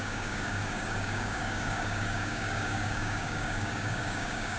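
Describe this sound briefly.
Steady, loud machinery drone in the machine hall of a pumped-storage hydroelectric plant, with a low hum and a steady higher tone.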